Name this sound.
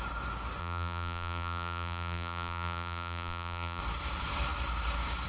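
train horn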